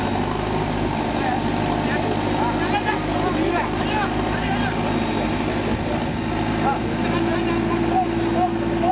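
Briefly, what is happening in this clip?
Diesel engine of a backhoe loader running steadily, with the voices of a crowd talking over it.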